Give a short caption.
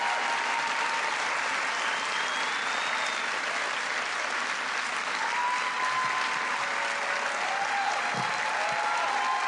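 Audience applauding steadily after an applause line.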